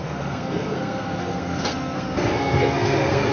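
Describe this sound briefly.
Electric drive motor of a battery-powered glass-bottom boat whining with several steady tones.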